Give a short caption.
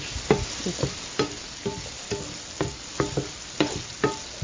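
Chopped onion sizzling in hot oil with a spice tempering in a metal skillet.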